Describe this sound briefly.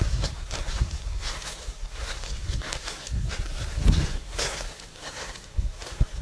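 Irregular footsteps on gravel, with a steady low rumble on the microphone.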